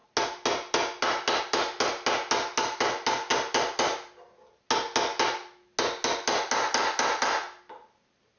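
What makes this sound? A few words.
hammer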